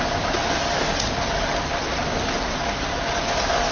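Steady rain falling, with a low rumble and a faint steady hum underneath.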